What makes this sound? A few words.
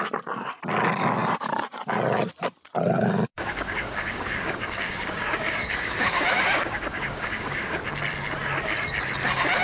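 animal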